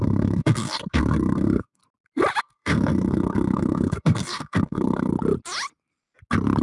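Beatboxing: a loud, deep buzzing bass line with sharp snare- and hi-hat-like hits on top. It cuts out to silence twice, once about one and a half seconds in and again near the end.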